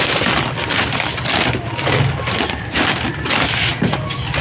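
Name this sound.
plastic packets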